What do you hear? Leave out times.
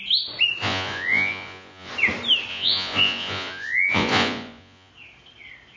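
A green-winged saltator (trinca-ferro) singing loud phrases of quick, sharply rising whistled notes, in two bursts separated by a softer pause.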